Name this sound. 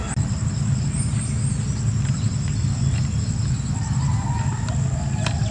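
rooster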